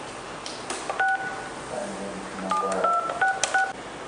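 Push-button desk telephone being dialed: about five key presses, each a short two-tone keypad beep with a light click, the last few in quick succession.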